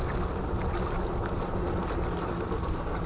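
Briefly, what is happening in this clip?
Wind buffeting the microphone of a camera mounted on a small open boat, a loud, fluttering rumble, with a faint steady low hum underneath.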